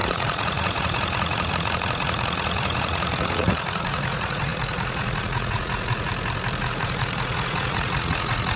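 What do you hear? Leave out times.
A 7.3-litre Powerstroke turbo-diesel V8 idling steadily.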